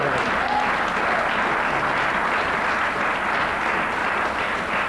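Audience applauding, a steady mass of hand claps that slowly dies down. A voice trails off at the very start.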